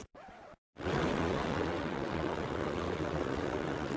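Steady rushing of a mountain stream. The sound drops out briefly about half a second in, then the rushing comes back louder and stays steady.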